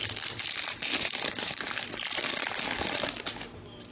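Foil trading-card pack wrapper crinkling and tearing as it is opened by hand: a dense run of crackles that stops about three and a half seconds in.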